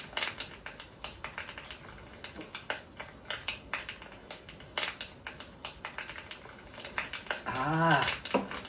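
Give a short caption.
Soft, dense crackling and clicking, like a log fire, from a fireplace video playing on a tablet.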